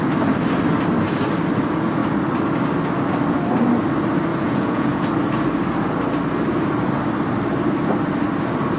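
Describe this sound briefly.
Steady road and engine noise heard from inside a moving vehicle's cabin, with a few sharp knocks or rattles.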